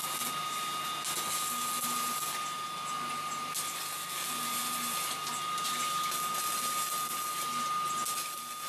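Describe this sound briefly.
Stick-welding arc from a small red mini welding machine, crackling and sputtering as the rod burns along steel wire mesh.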